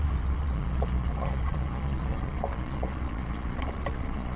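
A steady low hum with a few faint short ticks scattered through it. No shot is heard.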